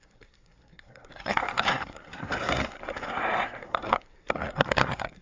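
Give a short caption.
Underwater rushing noise in irregular bursts with sharp knocks.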